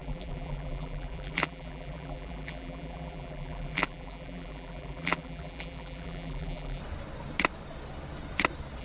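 Computer mouse button clicking five times at uneven intervals, each a single sharp click, with a few faint ticks in between.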